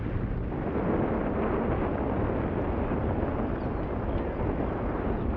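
Wind buffeting the phone's microphone: a loud, steady low rushing noise.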